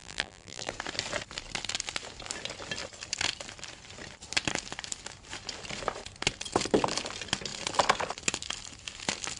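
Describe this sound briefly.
Blocks of gym chalk crushed and snapped between fingers: dense, crisp crunching and crackling with many sharp cracks.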